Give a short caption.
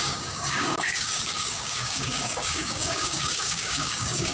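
Water running from a wall-mounted tap into a clay vessel basin as hands are washed under the stream, a steady splashing rush.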